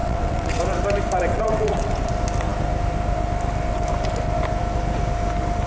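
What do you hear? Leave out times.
A steady, high-pitched machine whine over a low rumble.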